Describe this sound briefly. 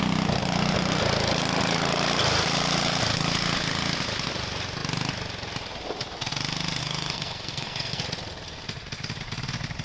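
Go-kart's small engine with a new header and muffler running at high revs as the kart is ridden. The throttle eases off several times and comes back on.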